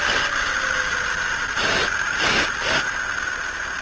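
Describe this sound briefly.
Model helicopter's motor and rotor spooling down after landing.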